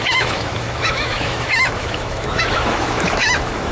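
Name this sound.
seagull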